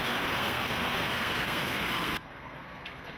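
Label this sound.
rain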